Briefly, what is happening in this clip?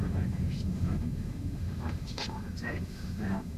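Steady low rumble of engine and tyre noise inside a moving car's cabin, with voices talking faintly in the background.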